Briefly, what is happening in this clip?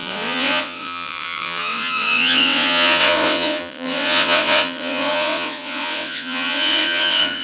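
BMW E30 drifting in tight donuts. Its engine revs up and down over and over while the rear tyres squeal and skid.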